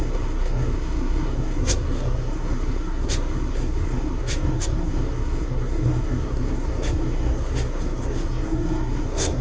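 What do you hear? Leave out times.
Steady low rumble under the strokes of a fine-tip ink pen on sketchbook paper.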